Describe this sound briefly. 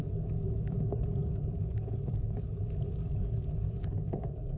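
Gravel bike rolling down a gravel road: a steady low rumble of tyres on gravel and wind on the GoPro microphone.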